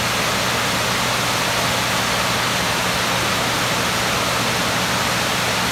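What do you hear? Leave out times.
A small waterfall cascading over rock ledges into a pool: a steady, even rush of falling water.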